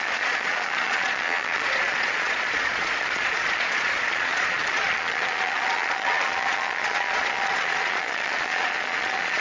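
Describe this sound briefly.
Large opera-house audience applauding steadily.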